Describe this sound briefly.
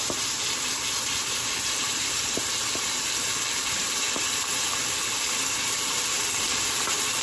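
Ground turkey and beef sizzling as the meat goes into hot oil in a stainless steel wok: a steady frying hiss with a few sharp clicks of the wooden spatula against the bowl and pan.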